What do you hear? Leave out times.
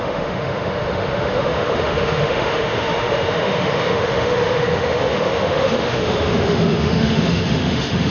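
Electric locomotive and container freight train passing close by, its wagons' wheels rolling and rumbling steadily on the rails.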